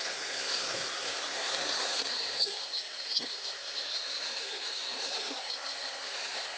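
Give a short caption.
A power tool running steadily, with a few short knocks along the way.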